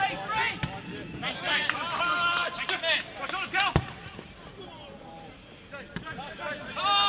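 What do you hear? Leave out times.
Football players shouting calls to each other on the pitch, in several short bursts of raised voices, with a few sharp knocks.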